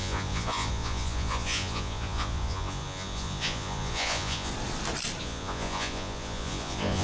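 Husky chewing a hard, long-lasting knot treat: a few scattered crunches and clicks of teeth at irregular intervals.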